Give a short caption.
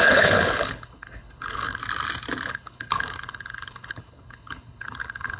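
Scattered faint clicks and taps of small plastic die-cast toy cars being handled and set down on a hardwood floor.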